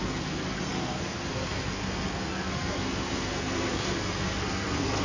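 Van engine idling, a steady low hum.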